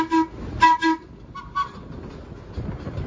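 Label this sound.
subway train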